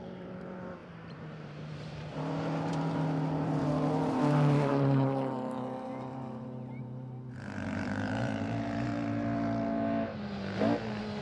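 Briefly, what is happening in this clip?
Rally car engines at hard throttle on a gravel stage: one car accelerating away.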